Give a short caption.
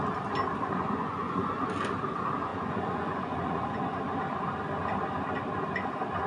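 Homemade nozzle-less waste-oil stove burning with its electric blower fan running: a steady whirring roar.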